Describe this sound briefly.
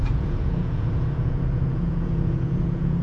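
Car-hauler truck's engine idling steadily.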